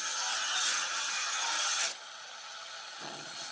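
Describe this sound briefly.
A power tool running with a loud hissing whine.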